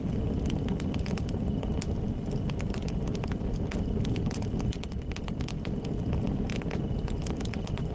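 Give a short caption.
Wood fire crackling: frequent, irregular sharp pops and snaps over a steady low rumble.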